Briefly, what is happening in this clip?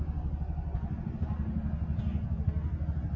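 Motorcycle engine running steadily at low speed, a low rapid putter.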